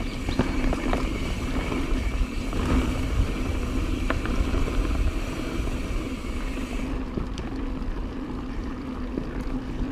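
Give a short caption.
Mountain bike rolling along a dirt forest trail: steady tyre and frame noise, with a high hiss that comes and goes in stretches.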